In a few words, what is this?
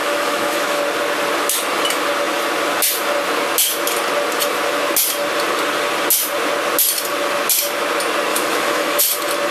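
hammer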